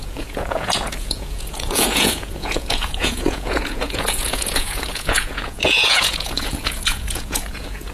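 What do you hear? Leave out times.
Close-miked chewing of mouthfuls of fried rice with diced vegetables: a steady run of small crunches and wet mouth clicks, with a few louder bites.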